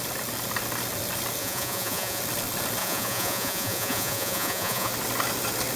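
Steady, even hiss-like running noise from a homemade high-voltage electrostatic motor, a plastic jar spinning on a pivot, with a couple of faint ticks.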